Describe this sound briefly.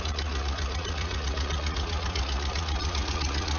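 Air-cooled Porsche 2.0-litre flat-four with twin Weber 44 IDF carburettors, idling steadily with an even, rapid beat.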